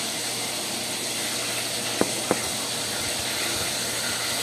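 Two light knocks about two seconds in, a quarter of a second apart, as a glass coffee mug is set down on a table, over a steady hiss.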